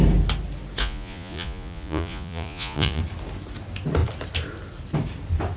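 Handling noise of a mobile phone being fitted into a plastic phone clip mount on a flexible tripod: scattered sharp plastic clicks and knocks, with a heavier thump about half a second in.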